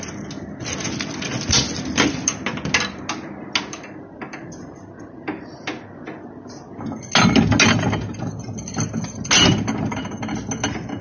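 Lock and wooden door of a glass-fronted display cabinet being worked open, then china plates clinking and knocking as they are set in stacks on its shelf, with the sharpest knocks about seven and nine and a half seconds in.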